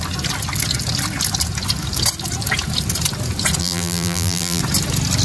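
Duck eggs frying in hot oil in a wok, sizzling with many sharp crackles and spatters, one sharper crack a little past one and a half seconds in. A steady low hum runs underneath.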